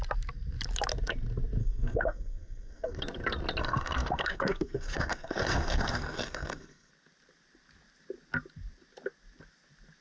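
Water sloshing and splashing at the pond surface, with low rumble and sharp knocks, then cutting off suddenly about six and a half seconds in to a faint underwater hush with a few light clicks.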